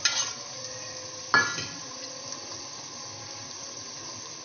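Chopped onions, tomatoes and green chillies sizzling steadily in hot oil in a metal pot, with a short scrape just after the start and one sharp clink about one and a half seconds in.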